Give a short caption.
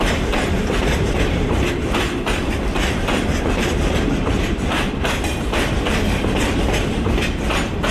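A train of Hoki 10000 coal hopper wagons rolling past, the wheels clicking over the rail joints in a steady clickety-clack over a low rumble.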